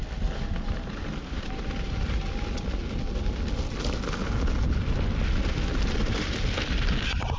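Wind rushing and buffeting on the action camera's microphone while riding an electric unicycle over a sandy trail, with the faint whine of its hub motor early on. A quick run of clicks and knocks comes near the end.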